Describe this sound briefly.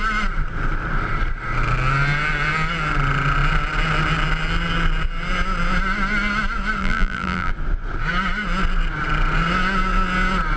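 Go-kart engine heard close up from onboard, running hard on an ice track. Its pitch rises and falls over and over as the driver accelerates out of corners and lifts off going into them.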